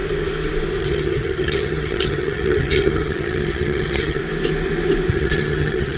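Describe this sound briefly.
Heavy rotator tow truck's diesel engine running steadily while its boom is worked, with a few light clicks.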